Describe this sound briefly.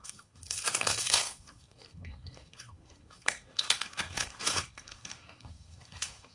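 Biting and chewing a crispy rolled seaweed snack: irregular sharp crunches and crackles.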